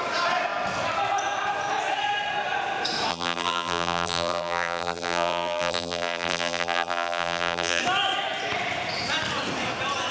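Basketball bouncing on an indoor court floor as it is dribbled, echoing in a large sports hall, with players' voices calling out throughout.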